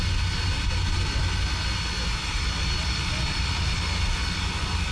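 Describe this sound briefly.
Strasburg Railroad's steam locomotive No. 475, a 4-8-0, standing with steam up: a steady low rumble and hiss with a thin, steady high tone above.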